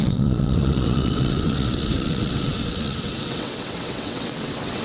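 Steady, rushing roar of a rocket in powered ascent with its motor burning, picked up by a camera riding on the rocket's body.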